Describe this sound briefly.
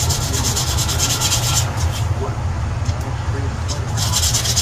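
Steady abrasive sanding of a handmade knife.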